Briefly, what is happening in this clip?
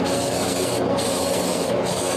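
Steady spraying hiss over a low, even motor hum.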